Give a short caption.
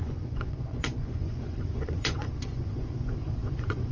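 Flush-cutting pliers snipping the excess leads off LEDs on a circuit board.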